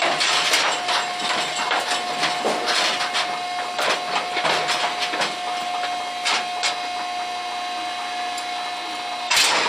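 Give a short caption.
Irregular knocks, clicks and rattles over a steady high hum.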